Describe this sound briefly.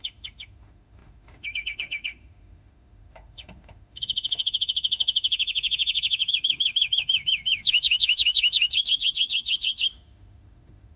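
A caged finch of the greenfinch type sings long, loud phrases of rapid trilled notes. There are three main phrases with pauses between them, and a few short notes in the gaps.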